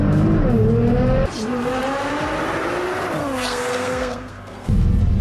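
Nissan GT-R R35's twin-turbo V6 accelerating hard, its pitch climbing steadily and falling once about three seconds in. It is heard from inside the cabin at first, then from outside as the car pulls away.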